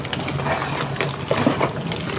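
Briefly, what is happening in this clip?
Hands crumbling and squishing wet gray reforms of gym chalk, cornstarch and charcoal powder in a plastic tub of water.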